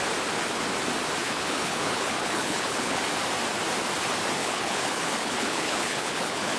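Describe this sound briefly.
Small river in spate after two days of rain, its brown floodwater rushing and churning over rocks: a steady, unbroken white-water noise.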